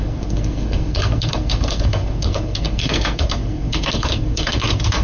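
Typing on a computer keyboard: a run of quick, quiet keystrokes in short clusters with brief pauses.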